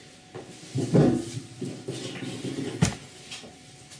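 Handling noises: a few brief knocks and rustles as resin model parts are moved on paper, with a dull thump about a second in and a sharp click about three seconds in.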